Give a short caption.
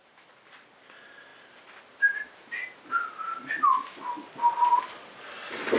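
A man whistling a tune, a single clear note stepping up and down, held on some notes and gliding between others.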